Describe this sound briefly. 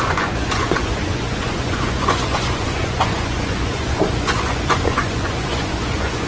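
Two cats crunching dry kibble from paper cupcake liners: faint, irregular small crunches and clicks, over a low steady hum.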